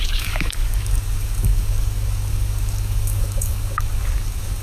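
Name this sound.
pouring water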